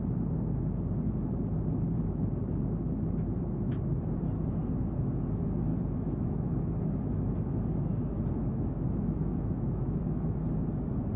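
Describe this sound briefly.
Steady cabin noise of an Airbus A330-200 in flight: a constant rush of airflow with the low drone of its two GE CF6-80E1A3 turbofan engines.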